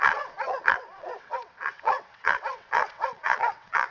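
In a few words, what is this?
dog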